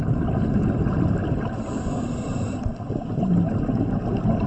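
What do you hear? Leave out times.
Scuba regulator breathing underwater, heard through a camera housing: a continuous bubbling wash of exhaled air.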